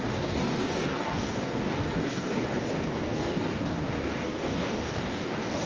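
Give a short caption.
CN diesel-hauled freight train passing close at speed.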